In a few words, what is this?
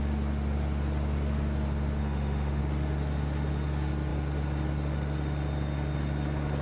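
tractor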